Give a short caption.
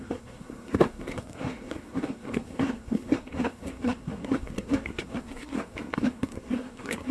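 Close-miked chewing of a mouthful of strawberry cake: a quick, irregular run of small mouth clicks and smacks.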